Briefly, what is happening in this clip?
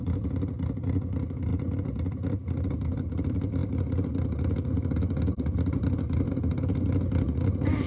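Dodge Demon drag car's engine running steadily at idle, with no revving.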